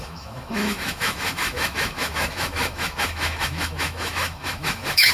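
A puppy's claws scratching rapidly at the taut mesh fabric of a reclining lounge chair, as if digging, in an even rhythm of about six strokes a second. Near the end comes one brief, sharp high-pitched sound, the loudest moment.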